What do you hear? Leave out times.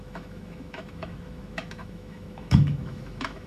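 Light, scattered clicks and taps of a soldering iron tip and solder wire working on the terminals of a COB LED chip in an aluminium floodlight housing.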